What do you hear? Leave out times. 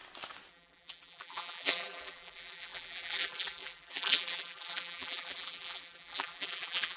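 Plastic bubble wrap and packaging being handled and unwrapped by hand: irregular crinkling and crackling rustles.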